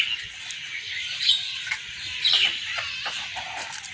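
Small birds chirping, a few short calls spread through the moment, with soft rustling and light clicks of leaves being handled.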